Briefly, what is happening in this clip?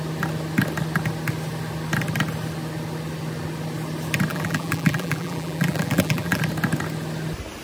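Typing on a computer keyboard: quick runs of keystrokes.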